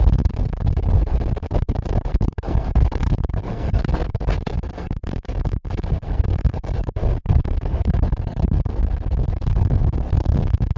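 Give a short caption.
A diesel-hauled passenger train running, heard from on board: a loud, steady rumbling noise, heaviest in the low end and broken by many brief dropouts.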